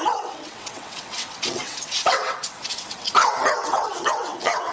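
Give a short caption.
A dog barking and yipping in a string of short, loud calls, some sliding down in pitch, as it is worked up by a tortoise chasing it.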